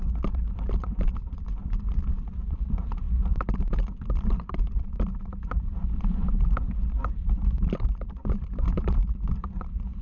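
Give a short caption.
Mountain bike rolling fast down a rocky dirt trail: tyres and bike clattering over stones and ruts in a dense stream of irregular knocks, over a steady low rumble.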